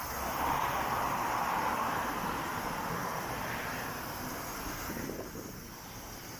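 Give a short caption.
Road traffic: cars passing one after another, each pass swelling and fading.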